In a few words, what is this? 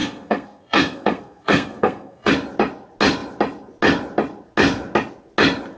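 hammer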